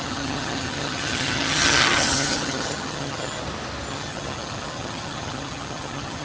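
Road traffic noise from a street, with one vehicle passing that builds and fades about two seconds in.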